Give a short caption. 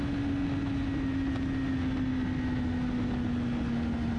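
BMW S1000RR's inline-four engine, fitted with an Akrapovic slip-on exhaust, running at steady cruising revs under wind noise.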